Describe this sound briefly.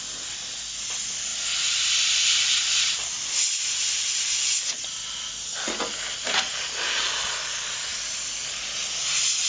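Iwata Micron airbrush spraying paint.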